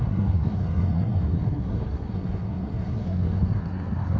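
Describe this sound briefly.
EMD GP30 diesel locomotive's turbocharged 16-cylinder EMD 567 engine running under load with a steady low drone as it moves a string of passenger cars.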